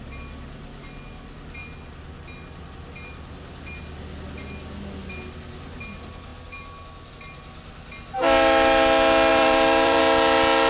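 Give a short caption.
EMD GP38-2 diesel locomotive's air horn sounding the grade-crossing signal: long, long, short, long, a loud multi-note chord. The locomotive's two-stroke diesel engine runs low and steady underneath as it rolls past.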